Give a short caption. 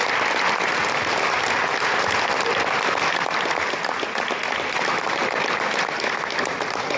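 Audience applauding steadily.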